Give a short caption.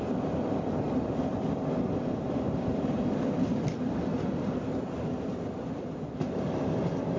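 Passenger train running along the track.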